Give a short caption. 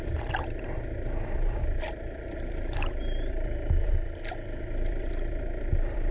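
Underwater sound through a camera housing: a boat's motor running, heard through the water as a steady hum and low rumble, with scattered sharp clicks.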